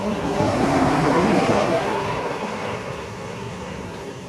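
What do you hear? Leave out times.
Ocean surf washing up on a beach.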